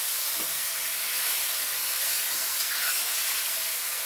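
Curry-seasoned iguana meat frying in hot oil and browned sugar in a pot: a steady sizzle as it is stirred.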